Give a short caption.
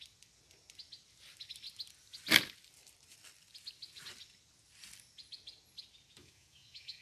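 Small birds chirping.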